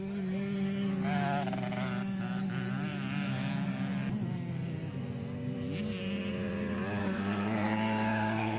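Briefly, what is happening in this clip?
Several 50cc racing motorcycles running on a circuit, their engines overlapping and rising and falling in pitch as they pass and change revs, over a steady engine drone.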